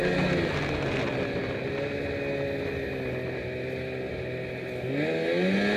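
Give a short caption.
Snowmobile engine running under way through snow, its pitch climbing and dropping again and again as the throttle is opened and eased off.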